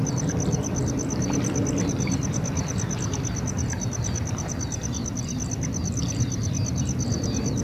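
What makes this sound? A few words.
wind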